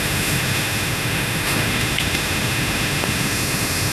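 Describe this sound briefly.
Steady high hiss of outdoor background noise.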